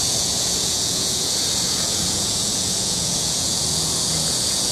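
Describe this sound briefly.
Steady, unbroken high-pitched chorus of insects, with a low steady hum underneath.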